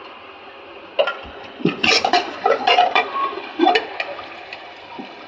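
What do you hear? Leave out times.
Metal clicks and clanks of a pressure cooker's inner lid being worked loose and lifted off the pot.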